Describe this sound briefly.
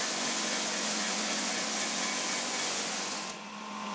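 Tape rewinding machine running, winding several rolls of narrow tape with a steady whirr and a low hum.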